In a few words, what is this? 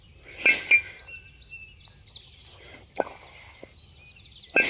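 kettlebell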